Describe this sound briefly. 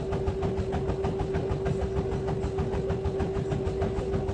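Treadmill running under a person's footfalls on the belt.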